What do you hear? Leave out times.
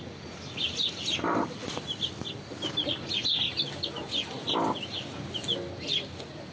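Day-old chicks peeping: many short, high cheeps that keep coming all through.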